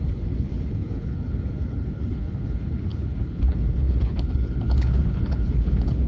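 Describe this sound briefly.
Airliner cabin noise at a window seat.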